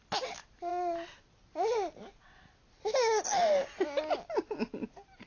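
A four-month-old baby laughing and squealing in short, high-pitched bursts, one of them a briefly held squeal, then a longer run of quick laugh pulses about three seconds in.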